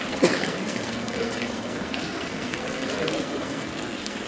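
Steady hiss and crackle at a bell-casting pit, where molten bell bronze and glowing charcoal burn at the freshly filled mould, with one sharp crack under half a second in.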